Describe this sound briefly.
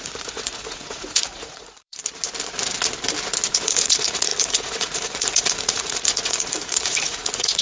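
Fried potato slices being mashed in a plastic bowl: a steady patter of small taps and scrapes as the utensil works the soft potato against the bowl.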